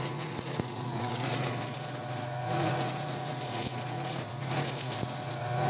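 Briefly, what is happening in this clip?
Two-stroke brush cutter (Europa Hilt EH4300 / TB43) running at high throttle, its trimmer head whipping 2.4 mm nylon line through thick grass.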